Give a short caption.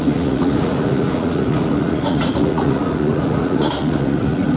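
Steady roar of a commercial wok range and its exhaust hood, with a constant hum underneath, and a metal utensil clanking against the wok now and then.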